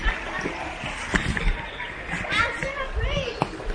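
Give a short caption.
Indistinct voices over the steady rush of a shallow stream, with footsteps on a dirt path.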